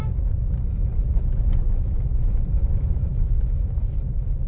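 Steady low rumble inside a Hyundai Creta's cabin as it is driven slowly over a rough dirt road: tyre and road noise mixed with the engine, with faint scattered clicks and ticks from gravel and the car's body.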